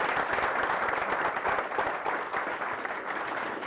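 Audience applauding: many hands clapping at a steady level, tailing off slightly near the end.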